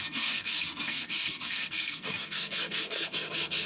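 Quick, even back-and-forth rasping strokes, about four or five a second, from a sharpening stone rubbed by hand across the end flange of a boat engine's heat exchanger, dressing the gasket mating surface flat.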